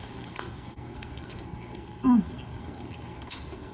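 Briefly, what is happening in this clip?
A woman eating noodles: quiet chewing and slurping.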